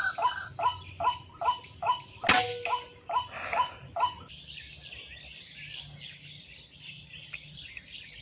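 A single shot from a PCP air rifle, one sharp crack about two and a half seconds in. Before and just after the shot a bird calls a short note over and over, two or three times a second. The calls stop about four and a half seconds in, leaving a faint high insect hiss.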